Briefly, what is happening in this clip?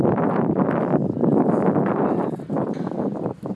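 Wind buffeting the microphone: a loud, uneven rushing noise that dips briefly a few times.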